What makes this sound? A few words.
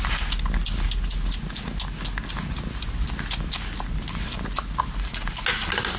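kitten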